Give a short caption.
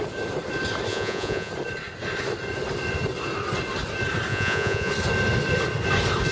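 Double-stack intermodal container cars of a freight train rolling past, wheels rumbling and clicking over the rail joints, with a steady high-pitched tone over the clatter.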